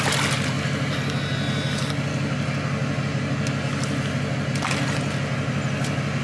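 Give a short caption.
An engine idling steadily, a low even hum, while a small jet boat is floated off its trailer in shallow water.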